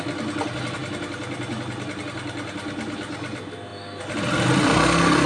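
Industrial sewing machine stitching fabric, running in a loud burst for the last second and a half before stopping abruptly.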